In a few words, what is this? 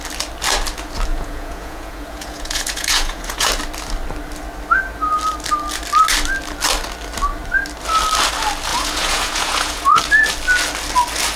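card pack wrapper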